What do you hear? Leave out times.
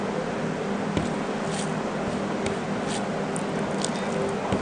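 Fingers mixing cooked rice with curry gravy.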